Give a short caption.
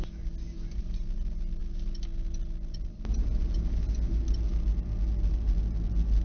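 Car driving noise heard from inside the cabin: a steady low rumble of road and engine.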